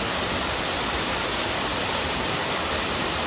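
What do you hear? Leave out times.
Twin waterfalls pouring down rock slabs into a pool: a steady, even rush of falling water with no change in level.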